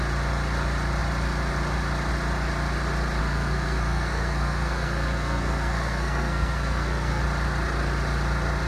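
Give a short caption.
Small engine of a steam pressure cleaner running steadily at constant speed while the wall is sprayed.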